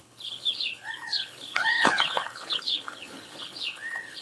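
Birds calling: a rapid run of high chirps, with a few arched whistled calls that rise and fall. Two or three sharp clicks come about two seconds in and again near the end.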